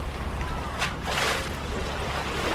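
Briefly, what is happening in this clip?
Small harbour waves lapping against a concrete quay wall.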